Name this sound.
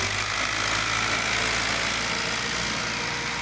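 tractor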